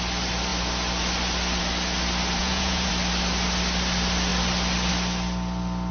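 Steady electrical hiss over a low, even hum on a broadcast audio line, with no speech. The upper part of the hiss drops away about five and a half seconds in.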